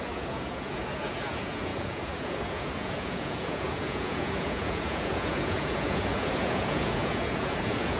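Steady rushing background noise in a gym, then a short, sharp referee's whistle blast near the end.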